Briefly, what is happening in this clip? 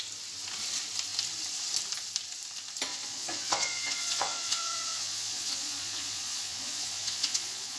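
Whole green mung beans deep-frying in hot oil in a kadai, a steady high sizzle. Scattered clicks and a few short squeaks come from a ladle stirring the beans against the pan.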